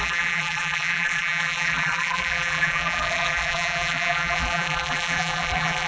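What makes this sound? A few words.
jet airliner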